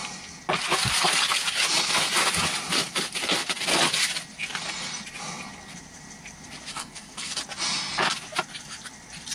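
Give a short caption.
Plastic parts bags and foam packaging wrap crinkling and rustling in irregular bursts as they are handled and pulled from a cardboard box, with a few light knocks and clicks of parts being set down.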